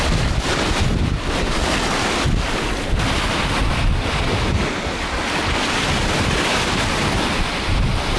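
Wind buffeting the microphone in uneven gusts, over surf breaking on the shore.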